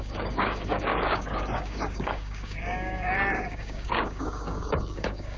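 A sheep bleats once, a wavering call about two and a half seconds in, among scattered light knocks.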